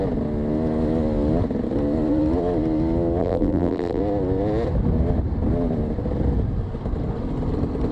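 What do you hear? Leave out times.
Dirt bike engine revving up and down under load on a steep rocky hill climb, the throttle opened and closed again and again.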